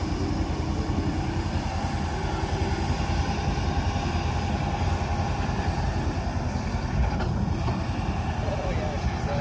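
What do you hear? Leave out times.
Case IH 620 Quadtrac's diesel engine running steadily at high throttle under heavy load, pulling a 20-yard drainage scraper through mud.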